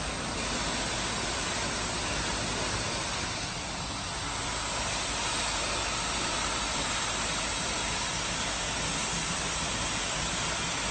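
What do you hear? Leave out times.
Belanger SpinLite tunnel car wash running.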